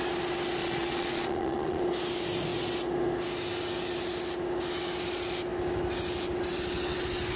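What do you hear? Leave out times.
Air-fed paint spray gun hissing as it sprays enamel paint, over a steady hum. The hiss breaks off for moments several times as the spraying pauses.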